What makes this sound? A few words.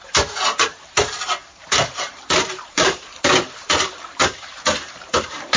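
gold pan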